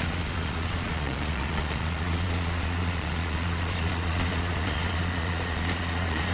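Coaches of the Argo Jati executive passenger train rolling past on the track: a loud, steady running noise of steel wheels on rail.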